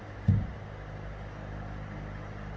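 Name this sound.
logs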